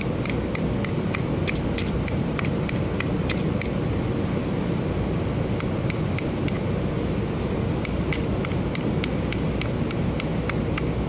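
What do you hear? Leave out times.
A screwdriver clicking and scraping against the inside of a corroded power window motor's gear housing.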